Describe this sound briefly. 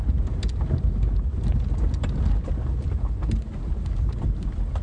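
Subaru driving slowly down a rough, stony grass track, heard from inside the cabin: a steady low rumble of engine and tyres, with scattered knocks and rattles as it goes over bumps and stones.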